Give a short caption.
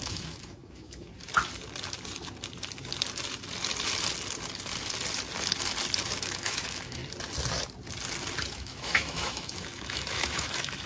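Disposable plastic gloves crinkling and rustling steadily as hands press and roll a kimbap, with a few light taps.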